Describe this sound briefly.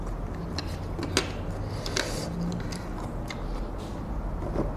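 A person chewing and biting mouthfuls of Mie Sedaap Korean-style spicy chicken mi goreng instant noodles, heard close on a clip-on microphone. A few sharp clicks are scattered through, over a low steady hum.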